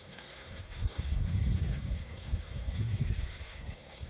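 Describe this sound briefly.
A few sharp metal knocks and taps on a steel frame.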